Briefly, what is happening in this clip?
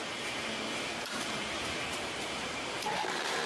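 QTJ4-30C cement hollow block machine running, with metal clinks and scraping as a hand tool works the concrete mix in the mould.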